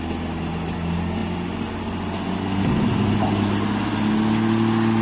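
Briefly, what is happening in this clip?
Diesel engine of an old, heavily loaded Hino cargo truck pulling hard.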